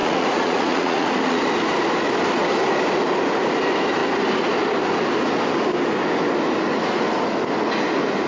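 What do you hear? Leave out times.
R46 subway train departing a station.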